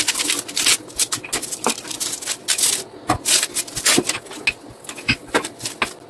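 Wooden rolling pin rolling out dough on a sheet of baking paper: irregular soft clicks, taps and paper rustles as the pin and hands work the dough flat.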